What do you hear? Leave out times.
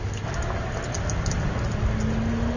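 Water running and splashing, an uneven hiss.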